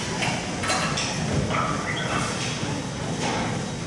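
Steady room noise of a large hall with several scattered knocks and thuds in the first second or so, and a faint voice-like sound about halfway.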